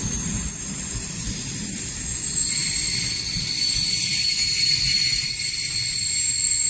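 Passenger train's coaches rolling past and pulling away, the low rumble of the wheels fading over the first couple of seconds. A steady high-pitched whine runs throughout, and a second, lower whine joins about three seconds in.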